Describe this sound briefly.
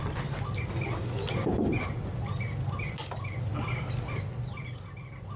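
Birds calling: a quick, evenly repeated note runs on throughout, with other chirps over it and a low steady hum beneath.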